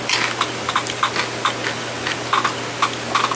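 Eating spaghetti from a bowl: a quick, irregular run of small clicks from a fork against the bowl, mixed with chewing.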